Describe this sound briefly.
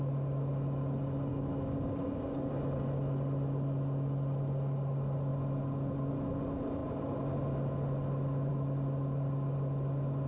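LET L-410 Turbolet's twin turboprop engines and propellers droning steadily in flight, heard inside the cockpit.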